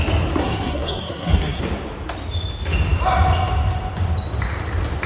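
Floorball play echoing in a large sports hall: players' shoes squeaking on the court in short high chirps, several sharp clacks of sticks and plastic ball, and players calling out.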